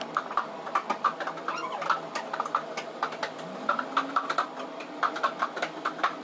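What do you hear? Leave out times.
Irregular light taps and clicks from dumpling-making by hand: a wooden rolling pin on a floured board, and dough and filling being handled. Under them is a steady faint hum.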